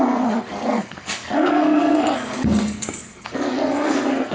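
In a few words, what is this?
dog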